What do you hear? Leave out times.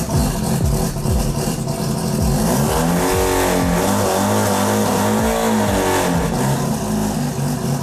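Turbocharged two-rotor 13B rotary engine running with a choppy, uneven idle.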